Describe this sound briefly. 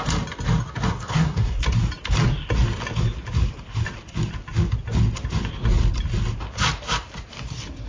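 Hard cheese being grated on a stainless steel box grater: quick repeated rasping strokes.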